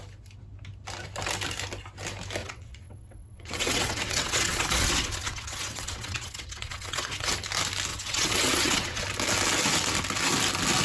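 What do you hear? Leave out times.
Disposable plastic piping bag crinkling as it is handled and filled with spoonfuls of melted white chocolate.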